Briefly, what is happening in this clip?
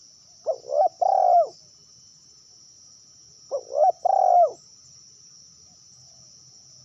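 Spotted dove (tekukur) cooing its sibero call in repeated short phrases of two or three notes, several times over.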